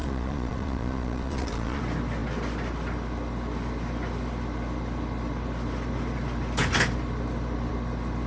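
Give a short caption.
Steady low hum of a running machine such as a fan or air conditioner.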